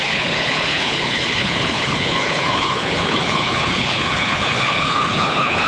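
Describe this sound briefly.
Boeing 757-224 twin-jet engines spooling up for takeoff.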